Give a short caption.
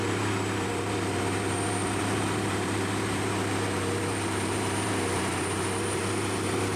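Caterpillar 345B L Series II hydraulic excavator running steadily under load as it digs and dumps pond silt.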